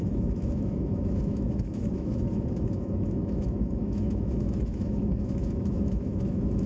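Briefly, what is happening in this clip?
Airbus A320neo's turbofan engines at takeoff thrust, heard from inside the cabin during the takeoff roll and lift-off: a loud, steady drone with a low rumble underneath.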